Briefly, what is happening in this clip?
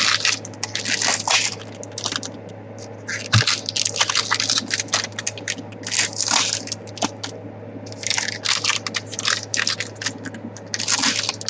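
Foil trading-card packs being torn open and the cards handled.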